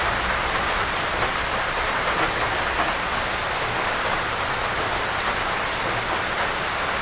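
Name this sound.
rain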